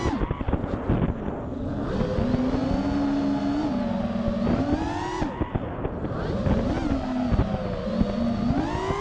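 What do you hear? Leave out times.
Racing-quad brushless motors (T-Motor 2305 2450kv) with three-blade props whining, the pitch sweeping up and down with each throttle punch and drop. The higher hiss cuts out briefly a couple of times where the throttle is chopped, heard from the onboard action camera.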